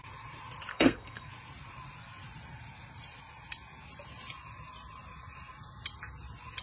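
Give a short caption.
Insects drone steadily from the waterside vegetation.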